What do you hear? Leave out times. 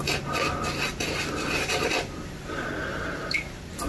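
A badger-hair shaving brush scrubbing thick shaving-soap lather over several days' stubble: a faint, fast, steady rubbing that stops briefly a couple of times.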